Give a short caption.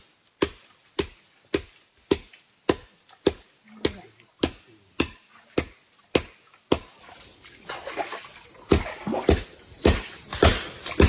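A wooden stick pounding barbasco roots on a log at the stream's edge, crushing them to release their fish poison.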